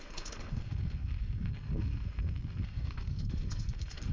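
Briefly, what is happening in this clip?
Mountain bike riding down a dirt singletrack, with wind buffeting the camera microphone in heavy gusts and sharp clicks and rattles from the bike over bumps and tyres on the trail.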